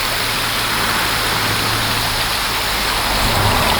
沙河溪, Gongguan Township - stream
stream, traffic sound, Binaural recordings, Sony PCM D100+ Soundman OKM II